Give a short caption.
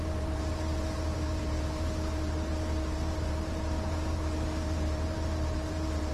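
Sherp amphibious ATV's diesel engine running steadily as the vehicle swims, a low drone with a steady whine above it, over the churning of water at the wheels.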